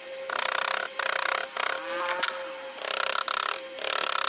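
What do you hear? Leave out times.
Wood-carving chisel pushed by hand through wood, scraping cuts.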